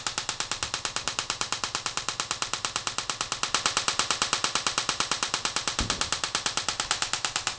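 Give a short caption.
High-voltage spark from an ignition coil, pulsed through a relay, arcing across a water-sprayed wire gap as a bright plasma: a fast, even rattle of snapping discharges that never stops.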